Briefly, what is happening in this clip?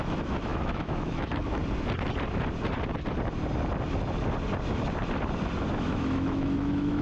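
Wind rushing over the microphone of a motorcycle at road speed.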